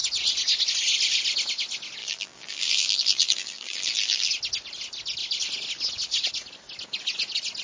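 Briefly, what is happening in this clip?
A flock of redpolls twittering and chattering at close range, a dense run of rapid high calls that swells and eases with short lulls.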